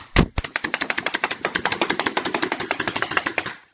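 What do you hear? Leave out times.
Pneumatic nail gun firing rapid runs of nails into a plywood subwoofer cabinet panel, in several volleys separated by short pauses.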